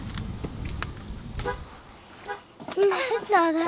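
Low outdoor rumble with a few light knocks as a small child climbs into a car, then about three seconds in a child's high-pitched, drawn-out voice with a wavering pitch.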